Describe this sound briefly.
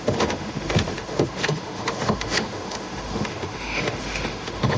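Wiring and plastic under a car's dashboard being handled and tucked in above the fuse box: irregular light clicks and taps with rustling.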